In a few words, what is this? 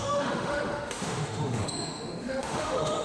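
badminton racket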